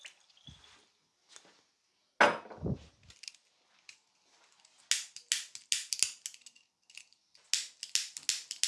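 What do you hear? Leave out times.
Scattered knocks, clicks and taps of handling.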